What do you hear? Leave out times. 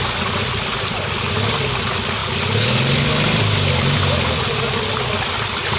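Pre-1965 trials motorcycle engines idling and revving up and dropping back again and again as riders work through a trials section.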